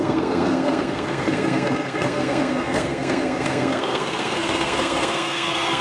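Electric hand mixer running, its beaters whipping cold whipping cream in a glass bowl toward stiff peaks. The sound settles into a steadier, even hum about four seconds in.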